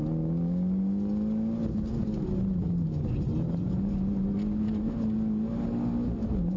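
Mitsubishi Lancer Evolution X rally car's turbocharged 2.0-litre four-cylinder engine, heard from inside the cabin, pulling hard with revs climbing. The revs dip about two and a half seconds in, then climb and hold again, with a short dip near the end.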